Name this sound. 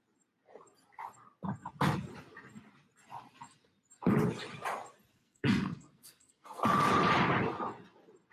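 bowling pins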